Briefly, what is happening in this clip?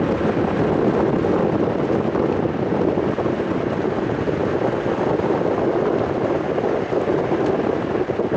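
Ute driving along a bush track, a steady rush of wind and road noise past the open side with the engine running underneath.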